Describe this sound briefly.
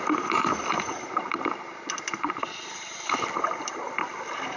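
Scuba regulator breathing heard underwater.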